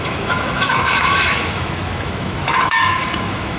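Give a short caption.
A steel pipe clinking against the splined axle shaft and cast housing of a tractor rear axle as it is fitted over the shaft.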